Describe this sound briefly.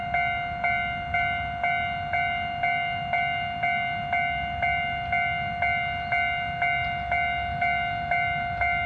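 Japanese level-crossing warning bell ringing.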